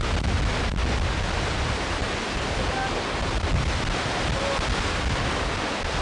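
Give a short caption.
Steady rushing of a large waterfall, with wind rumbling on the microphone.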